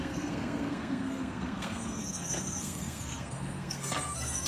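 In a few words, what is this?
garbage truck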